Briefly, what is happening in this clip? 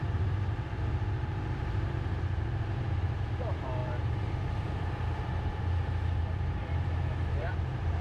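A fishing boat's engine droning steadily while under way, over the rush of the wake and wind.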